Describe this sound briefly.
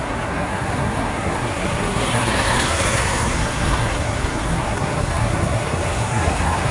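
Steady city road traffic, with cars and other vehicles passing along the street.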